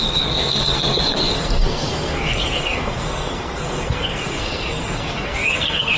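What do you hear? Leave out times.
Songbirds singing in woodland.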